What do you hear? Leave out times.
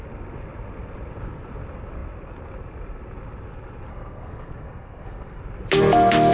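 Steady low rumble of a motorcycle ride at low speed, mostly wind buffeting the microphone with the bike's engine underneath.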